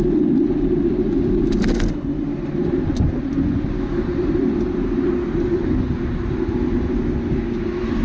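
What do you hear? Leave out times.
Steady low rumble of a bicycle rolling along an asphalt cycle lane.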